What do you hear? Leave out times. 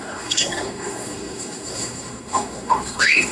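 Budgerigar chicks chirping in the nest box.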